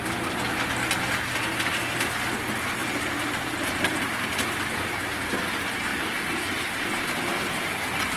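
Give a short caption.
HO scale model train of loaded coal hopper cars rolling along the track: a steady rolling rumble of metal wheels on rail, with faint irregular clicks at the rail joints.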